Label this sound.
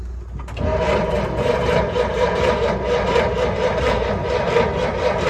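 car starter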